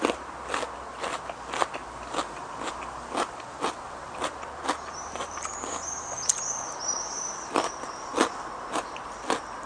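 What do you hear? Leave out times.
Close-up eating sounds: biting into a whole raw radish and chewing crisp fresh vegetables.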